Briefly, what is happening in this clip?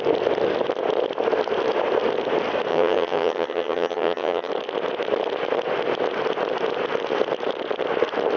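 Steady wind and road noise picked up by a bicycle-mounted camera while riding: air rush over the camera and bicycle tyres hissing on wet pavement.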